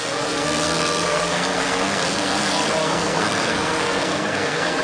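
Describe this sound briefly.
Several dirt kart engines running hard together as a pack of karts races, their pitches wavering against one another.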